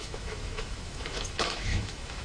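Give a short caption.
Handling noise from a Shoei Neotec modular helmet being reassembled by hand: a few scattered clicks and light knocks of its shell and strap parts.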